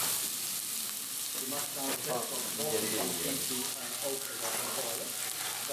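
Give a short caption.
Small mushrooms sizzling in a hot oiled frying pan, a steady frying hiss as they are tossed and spread by hand.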